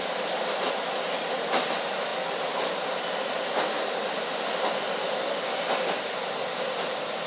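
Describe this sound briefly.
In-cabin running sound of a JNR KiHa 40 series diesel railcar under way: a steady rumble of engine and wheels.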